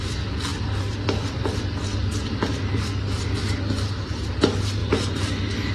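Shaving brush swirling lather over a stubbled face: a faint, steady bristly rustle with scattered small clicks, one a little sharper near the end.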